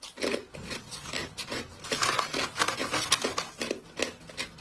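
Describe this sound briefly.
Hard clear ice chunks being bitten and chewed close to the microphone.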